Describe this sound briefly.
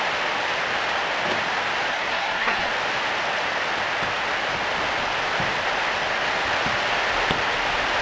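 A steady hiss throughout, with a few light knocks.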